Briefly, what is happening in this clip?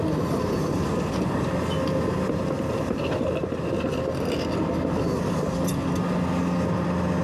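Caterpillar 335 Next Gen excavator's diesel engine running steadily.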